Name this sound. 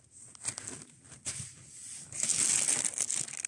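plastic bag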